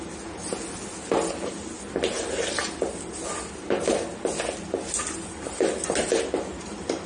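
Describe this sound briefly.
Metal utensil knocking and scraping against a plastic bowl while chopping frozen vanilla ice-cream base into small pieces: irregular clicks, taps and scrapes.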